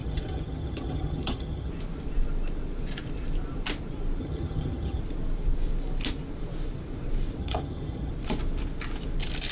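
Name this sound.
card pack wrapper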